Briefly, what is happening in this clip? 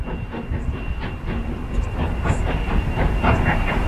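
Virginia & Truckee No. 29, a 2-8-0 steam locomotive, working upgrade at a distance.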